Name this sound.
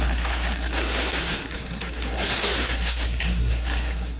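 plastic wrapping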